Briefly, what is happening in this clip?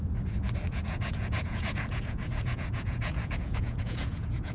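A corgi panting steadily, heard very close from a camera mounted on its own collar, with small clicks throughout.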